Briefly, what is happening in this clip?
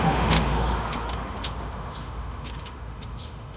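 Scattered sharp metallic clicks and clinks of a ratchet and spark-plug socket being handled, over a steady low background hum.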